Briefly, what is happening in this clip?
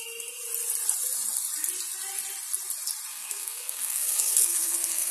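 Breadcrumb-coated onion rings deep-frying in hot oil.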